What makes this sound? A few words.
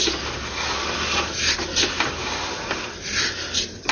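push cable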